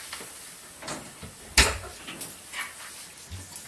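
A room door being handled and opened: a few light knocks and clicks, with one sharp thump about two seconds in.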